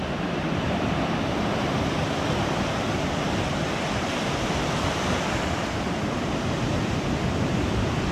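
Ocean surf breaking over rocks: a steady, continuous rush of crashing waves that stops abruptly at the end.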